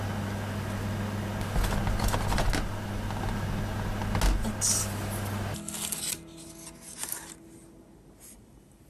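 Clatter and clicks of things being handled, with one sharp knock about four seconds in, over a steady low hum that stops about five and a half seconds in.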